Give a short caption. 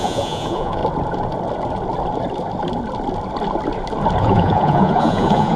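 Scuba diver breathing through a regulator underwater, heard over a dense, muffled rumble of water.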